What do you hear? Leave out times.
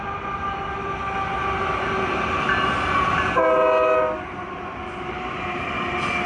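Union Pacific freight locomotives sounding their multi-chime air horn for a grade crossing.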